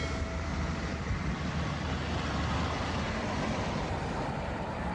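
A fire engine driving past: a steady, loud rumble of engine and road noise.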